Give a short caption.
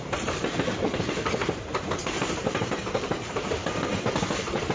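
Electric freight train passing.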